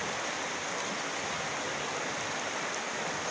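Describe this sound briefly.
Fast-flowing river rushing steadily over rocks.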